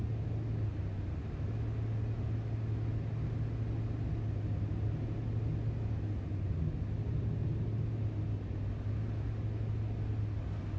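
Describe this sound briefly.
Steady low rumble of road and engine noise inside a car cruising on a slushy, snow-covered expressway.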